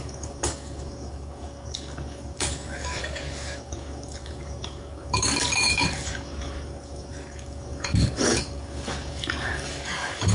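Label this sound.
cutlery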